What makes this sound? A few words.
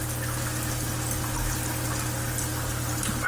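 background noise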